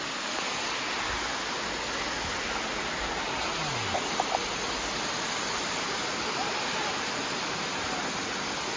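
Small waterfall pouring down: a steady, unbroken rush of falling and splashing water.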